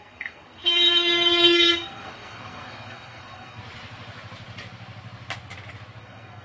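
A vehicle horn sounds once, about a second long on a single steady pitch, starting about half a second in. After it a low pulsing rumble, like an engine running, carries on, with two sharp clicks near the middle.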